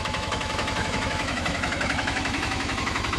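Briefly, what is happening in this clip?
Piaggio Ape three-wheeler auto-rickshaw's engine running steadily with a rapid, even chug.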